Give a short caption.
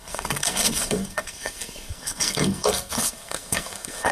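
Scattered knocks and clunks of wood and metal as things are moved about in a storage compartment under the truck's body.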